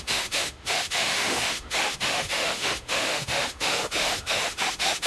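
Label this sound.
spray gun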